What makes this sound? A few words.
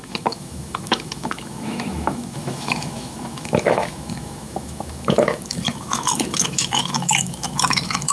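chewing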